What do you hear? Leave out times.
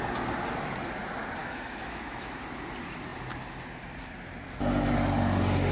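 Road traffic noise.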